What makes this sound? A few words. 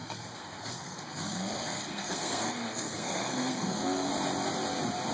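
jeep engine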